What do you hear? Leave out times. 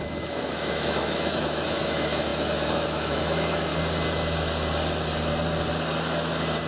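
Fendt 936 Vario tractor's six-cylinder diesel engine running steadily under load while pulling a nine-furrow plough through soil.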